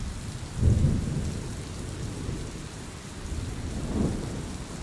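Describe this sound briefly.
Steady rain with rolling thunder.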